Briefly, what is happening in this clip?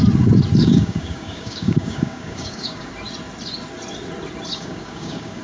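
Baby macaque eating watermelon.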